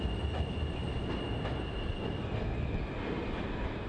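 New York City subway train (J/M/Z line) rolling into the station with a loud, steady rumble. A high, steady wheel squeal runs over it and stops about two and a half seconds in.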